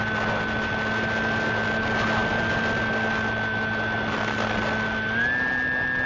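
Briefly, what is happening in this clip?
Electric motor and propeller of an HK Sky Eye FPV model plane, heard from on board: a steady high whine over a rushing noise.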